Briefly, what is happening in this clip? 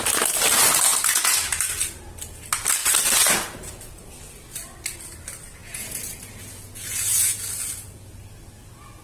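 Small plastic toy pieces being handled and snapped together, making many light clicks.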